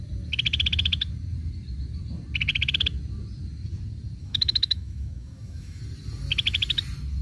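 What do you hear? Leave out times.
Scaly-breasted bulbul calling.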